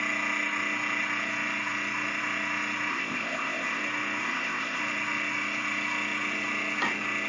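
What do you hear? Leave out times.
Heavy-duty 1.5 horsepower electric meat grinder running steadily with a motor hum while it grinds cooked meat scraps. One sharp tick sounds late on.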